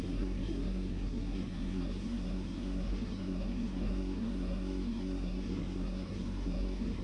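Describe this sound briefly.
Kawasaki Z900's inline-four engine idling steadily.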